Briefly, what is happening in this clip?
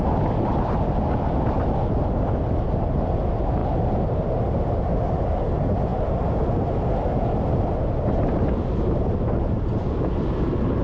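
Wind rushing over a hood-mounted GoPro on a moving car, with road noise underneath.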